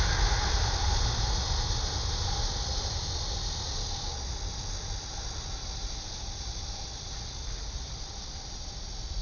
Shulin District, New Taipei City - Cicada, high-speed rail
Birds with high-speed rail, The high-speed train traveling out from the tunnel after., Binaural recordings